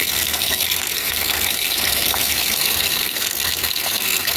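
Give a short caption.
Heavy rain falling steadily, an even rushing hiss with no breaks.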